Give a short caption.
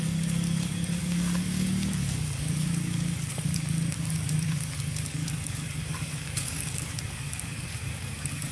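Sliced shallots sizzling in oil in a steel wok on a portable gas stove, a steady frying hiss.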